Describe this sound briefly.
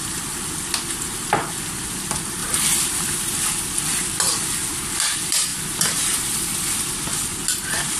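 A metal spoon stirring pork in coconut-milk sauce in a non-stick frying pan, with about eight sharp clicks of the spoon knocking against the pan. Under it, the steady sizzle of the simmering dish.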